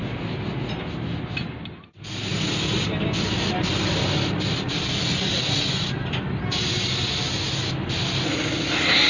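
Sandpaper rubbed by hand over a Suzuki APV van's steel door and front fender while preparing the body for paint, a steady rubbing hiss that starts about two seconds in after low background noise.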